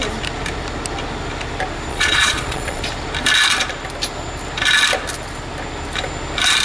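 Steel tow chain rattling and clinking in four short bursts, about a second and a half apart, as it is pulled through a pickup's wheel, over the steady low running of the tow truck's engine.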